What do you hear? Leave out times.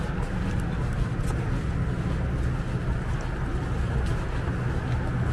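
Steady low outdoor rumble, heaviest in the bass, with a few faint scattered ticks.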